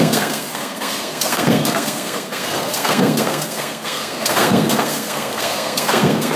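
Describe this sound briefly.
Punch press on a junction box production line stamping parts from steel strip.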